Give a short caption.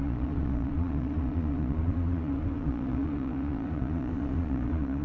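Boat engine running steadily, a constant droning hum over a low rumble.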